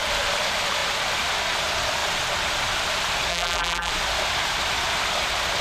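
Small waterfall pouring into a rocky pool: a steady, even hiss of falling and splashing water.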